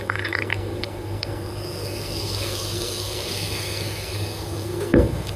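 Carbonated energy drink poured from a glass bottle into a glass shot glass: a faint trickle with a few quick glugs at first, then a soft fizzing hiss as the drink foams up in the glass. A single sharp knock about four and a half seconds in.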